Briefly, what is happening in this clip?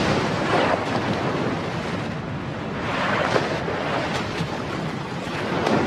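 Sea water rushing and splashing at the surface as a pod of dolphins leaps and breaks through it, swelling and fading several times.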